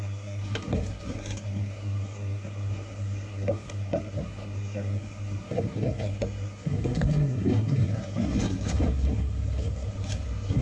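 Close handling noises of PLA filament being threaded through a plastic drinking straw: irregular clicks, taps and rustles, busiest and loudest from about six and a half to nine and a half seconds in, over the steady hum of the 3D printer's fans.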